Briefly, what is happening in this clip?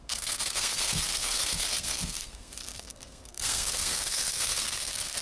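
Thin plastic bag crinkling and rustling as hands spread it and press a slab of dough flat inside it, in two stretches split by brief hushes.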